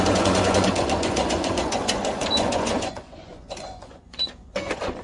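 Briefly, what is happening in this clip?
Sewing machine stitching in three short runs.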